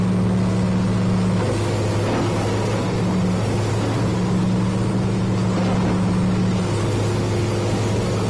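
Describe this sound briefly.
Komatsu PC400LC hydraulic excavator's diesel engine running steadily.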